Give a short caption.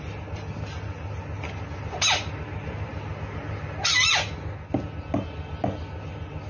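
Bullfrog screaming in distress: four loud, harsh cries, a short one, a longer one.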